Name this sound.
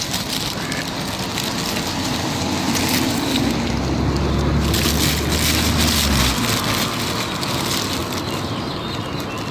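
ambient noise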